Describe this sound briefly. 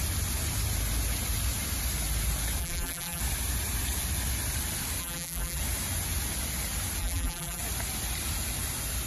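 Steady hiss of the Monument aux Girondins fountain's water jets splashing down into its stone basin, with a low rumble underneath.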